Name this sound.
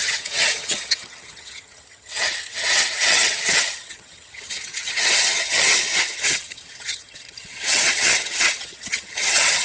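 leaves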